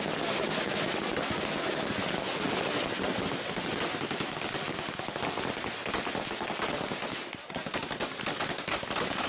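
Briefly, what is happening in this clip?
Heavy automatic gunfire: rifle and machine-gun fire with shots packed closely together and overlapping.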